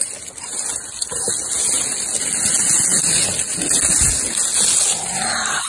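Footsteps crunching through dry leaf litter, with twigs and brush rustling against the walker, loudest about midway through.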